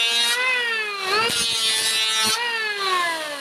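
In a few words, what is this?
power saw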